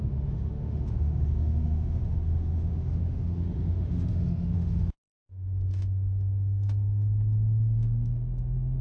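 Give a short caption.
Audi 2.7 litre twin-turbo V6 heard from inside the cabin while driving, with road noise. It pulls at mid revs with the engine pitch rising.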